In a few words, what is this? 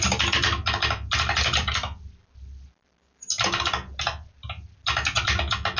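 keyboard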